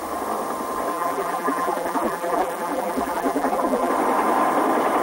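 A steady, engine-like rushing drone that slowly grows louder, with a faint thin whine held through it.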